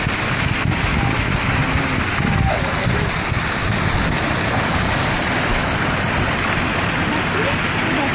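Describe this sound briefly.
Small waterfall splashing steadily over stone ledges into a shallow pool.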